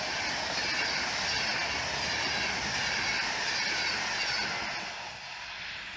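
Electric-hauled passenger train passing close by at speed: a steady rush of wheels on rails and coaches going past. It fades as the last coaches pull away and cuts off suddenly near the end.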